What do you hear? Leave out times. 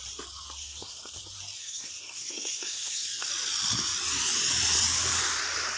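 A car passing on a wet, slushy road.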